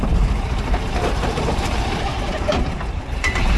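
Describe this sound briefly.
Lifted golf cart driving up onto a wooden-decked trailer. Its motor runs under load.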